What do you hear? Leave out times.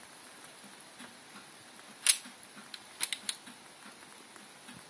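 Baking parchment crinkling and rustling as it is handled.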